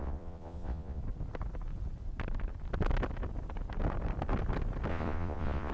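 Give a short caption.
Loud wind buffeting the microphone over the rush and splash of water along the hull of a sailing yacht under sail.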